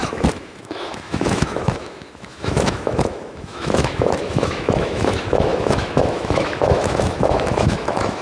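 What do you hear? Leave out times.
Sneakers stepping quickly on a rubber gym mat in and out of an agility ladder's squares: a rapid, uneven run of light footfalls and shuffles.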